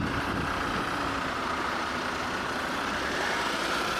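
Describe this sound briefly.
Road traffic with heavy vehicles passing.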